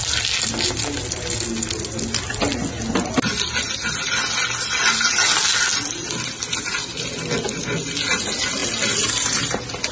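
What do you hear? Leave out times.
Paratha frying in oil on a hot tawa: a steady sizzle with fine crackling and spitting throughout.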